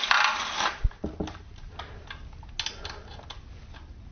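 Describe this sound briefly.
Irregular metallic clicks and clinks of a cordless power tool and 10 mm socket working on the oil pan bolts of a Hyundai/Kia 2.4 GDI engine.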